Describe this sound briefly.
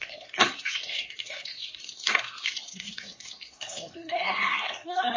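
Light clinks and knocks of utensils against a cooking pan.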